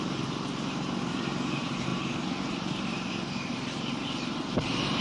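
An engine running steadily with a low, even drone. A single sharp knock sounds near the end.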